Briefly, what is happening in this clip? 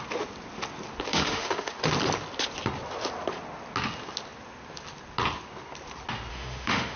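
A basketball bouncing on a concrete driveway as it is dribbled and shot.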